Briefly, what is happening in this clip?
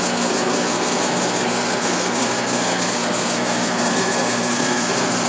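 G&L (Giddings & Lewis) 52-inch vertical turret lathe running with a steady mechanical hum and whine.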